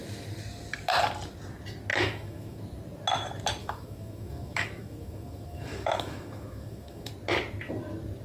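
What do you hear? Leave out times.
Steel spoon clinking against a glass tumbler and the rim of a metal pot while lassi and its froth are spooned into the glass: about ten sharp, irregular clinks, a few ringing briefly.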